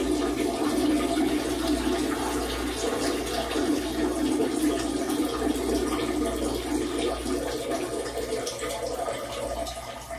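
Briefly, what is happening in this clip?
A man urinating into a toilet bowl.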